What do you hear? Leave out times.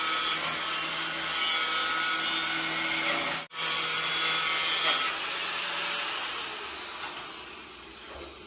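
A power tool cutting: a loud rasping noise with a steady motor hum underneath.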